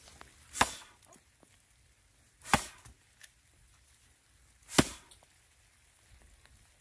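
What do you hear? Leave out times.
An axe chopping into a log.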